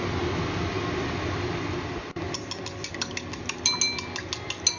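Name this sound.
chopsticks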